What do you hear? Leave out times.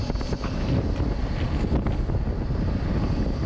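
Mercedes-Benz Sprinter 6x6 van ploughing through deep snow: the engine runs steadily under load, with the rush of snow thrown off the tyres and wind buffeting the microphone.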